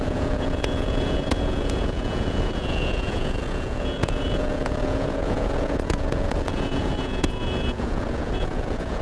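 Motorcycle running at a steady cruising speed under heavy wind rush on the microphone, with the engine's steady note underneath. A thin high whine comes and goes several times, and there are a few sharp ticks.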